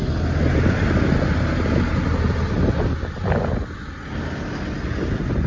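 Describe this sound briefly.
Hitachi ZX130LCN-6 excavator's diesel engine idling steadily, with wind on the microphone.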